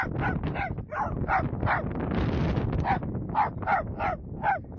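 Dachshund barking excitedly in a quick series of short, high yaps, about a dozen in all, with a pause of about a second midway.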